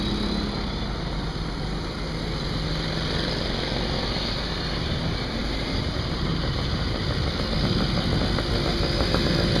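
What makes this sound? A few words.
moped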